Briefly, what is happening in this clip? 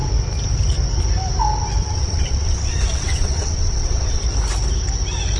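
Forest ambience: a steady high insect drone over a low rumble.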